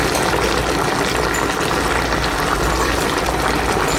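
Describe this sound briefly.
A pot of beef pochero stew simmering, a steady bubbling with a couple of sharper pops.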